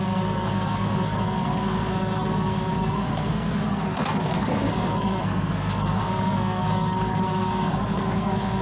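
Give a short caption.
Vimek 610 SE forwarder's diesel engine running steadily, with a hydraulic whine that shifts in pitch as the crane swings and lifts logs.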